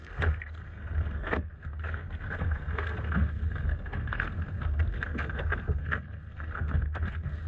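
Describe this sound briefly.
A Laser dinghy sailing through choppy water: water rushes and slaps against the hull, with sharp knocks now and then, over a steady low wind rumble on the deck-mounted microphone.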